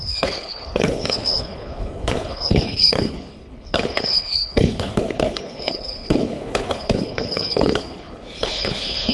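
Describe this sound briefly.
Fireworks going off in quick succession: repeated launch thumps and bangs with crackling, several overlapping.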